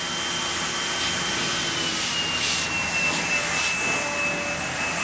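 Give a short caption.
Laube Magnum Force variable-speed pet dryer blowing steadily through its hose nozzle, with a high whine over the rush of air.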